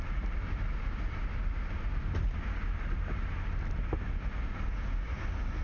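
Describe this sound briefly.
Steady loud rumble of tyre, wind and drivetrain noise inside a car's cabin driving fast, at roughly 120 to 145 km/h and gaining speed.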